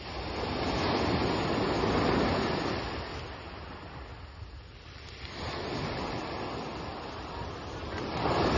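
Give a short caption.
Sea waves washing onto a shore.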